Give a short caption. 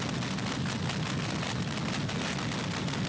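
Supercharged nitromethane-burning engine of a fuel altered drag car idling, a loud, steady, rapid crackle from the open exhaust.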